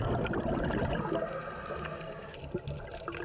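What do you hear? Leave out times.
Underwater scuba breathing through a regulator.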